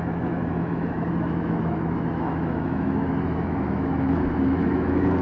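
Steady low hum of a docked Ro-Ro ferry's diesel engines running, holding one pitch.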